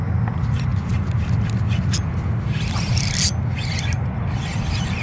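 Wind rumbling steadily on the microphone, with a few sharp clicks and a short hiss about three seconds in.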